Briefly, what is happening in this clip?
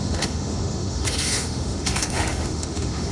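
Light metallic clicks and rattles of a steel tape measure being picked up and its blade pulled out across the shingles.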